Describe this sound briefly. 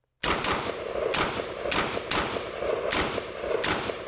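Suppressed AK-104 rifle in 7.62x39mm firing: a few single shots.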